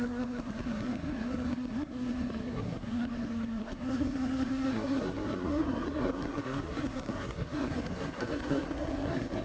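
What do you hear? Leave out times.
Sport motorcycle engine running at freeway speed over a constant rush of wind noise, its note slowly climbing in pitch.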